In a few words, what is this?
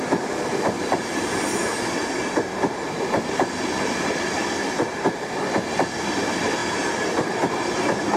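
train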